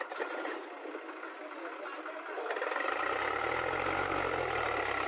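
Swaraj 735 FE tractor's diesel engine running, then revving up from about two and a half seconds in and working hard under load as it strains to drag a loaded trolley out of soft, dug-up soil.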